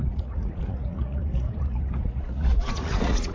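Water splashing and lapping against a Laser dinghy's hull under sail, over a low wind rumble on the microphone. The splashing grows louder near the end.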